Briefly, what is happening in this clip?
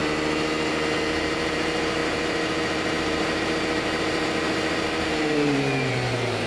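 A Suzuki Let's UZ50 scooter's small four-stroke engine running to warm up before an oil change.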